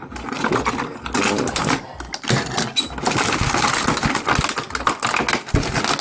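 Hard plastic toy parts clicking and clattering as they are handled, knocked together and set down, in a dense, irregular run of small knocks.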